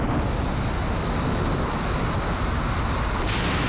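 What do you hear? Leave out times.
Wind rushing over the microphone of a skydiver's camera during descent under an open parachute canopy: a loud, steady low rumble.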